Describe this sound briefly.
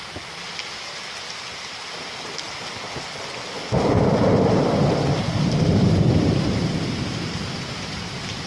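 Heavy rain falling steadily.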